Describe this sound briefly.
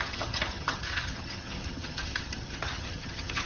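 A hand-held bag being shaken and tapped to dust powder, rustling in soft, irregular crinkles and ticks over a low steady hum.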